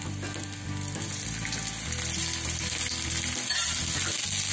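Dried coriander leaves and garlic sizzling in hot oil in an iron kadai while being stirred with a steel spatula, the leaves frying down to crisp. The sizzle grows louder through the second half, with one short loud scrape of the spatula against the pan about three and a half seconds in.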